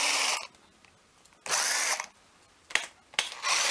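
Power tool spinning a socket on a long extension to run the bolts off a sterndrive lower unit's water-passage plate. It whirs in three short bursts, with a couple of metal clicks between the last two.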